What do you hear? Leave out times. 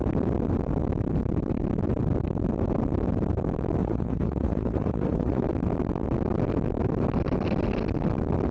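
Steady, loud wind rushing over the microphone of a camera mounted on a hang glider in flight, a low, even rumble.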